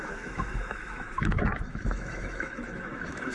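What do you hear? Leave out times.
Scuba diver breathing through a regulator underwater.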